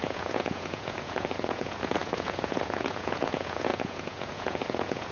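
Steady rain falling, with many separate drops landing as quick, irregular ticks over a soft hiss.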